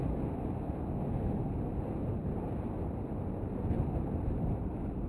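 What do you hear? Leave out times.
Wind rushing over the microphone of a handheld camera during a tandem paraglider flight.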